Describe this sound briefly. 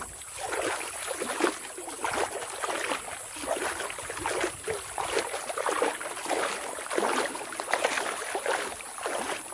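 Legs wading through shallow river water: a steady run of irregular sloshing splashes, one after another with each stride.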